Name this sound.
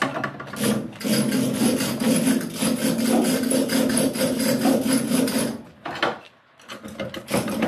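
chain hoist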